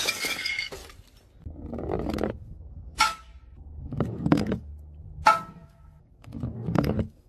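A sheet of glass smashes on paving tiles with a crash of tinkling shards lasting about a second. Then a heavy ball is dropped repeatedly onto an old CRT television's glass screen, giving several hard knocks, two of them ringing briefly, between duller thuds.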